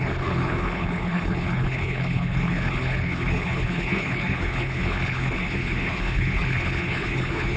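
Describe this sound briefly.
Cessna 182 single-engine light aircraft taking off: the piston engine and propeller run at steady full power through the takeoff roll and lift-off.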